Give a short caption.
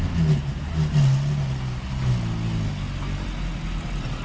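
Jeep Cherokee's engine running under load as the 4x4 is driven slowly off-road.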